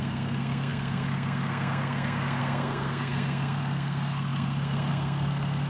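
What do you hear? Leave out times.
Turbocharged Toyota JZ inline-six engine idling steadily with a deep, even hum.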